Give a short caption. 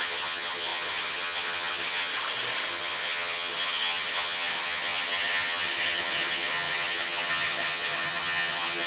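DeWalt cordless track saw running at full speed and making one long, steady rip cut along its track through a painted wooden door, its high motor whine over the cutting noise.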